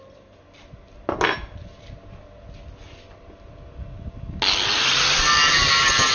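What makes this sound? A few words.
angle grinder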